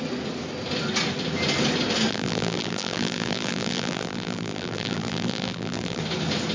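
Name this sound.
gantry crane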